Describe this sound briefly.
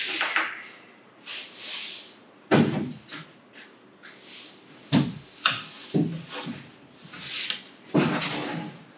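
Plywood camper parts being handled and pushed into place: irregular rubbing and scraping of wood on wood, broken by several sharp knocks.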